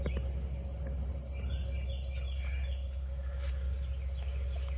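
Small birds chirping and calling in woodland, over a steady low rumble. A short run of quick clicks comes near the start, and a single knock about three and a half seconds in as the camera is moved.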